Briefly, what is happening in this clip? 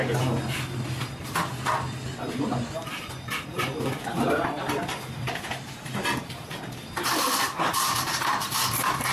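Hand tools scraping and knocking on ceramic floor tiles and mortar during tile laying.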